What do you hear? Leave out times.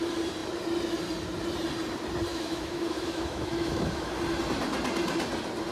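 Loaded covered hopper cars of a freight train rolling past close by.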